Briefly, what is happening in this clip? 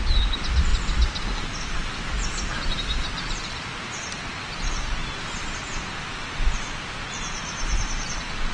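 Wind rushing through pine trees and grass, gusting on the microphone in low rumbles, with small birds chirping in quick high trills throughout.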